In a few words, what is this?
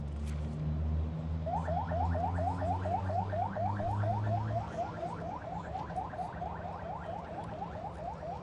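siren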